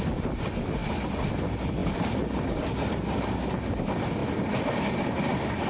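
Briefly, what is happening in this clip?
Indian Railways LHB express coach running at speed: a steady rumble of wheels on track with a quick, irregular run of clicks as the wheels cross rail joints.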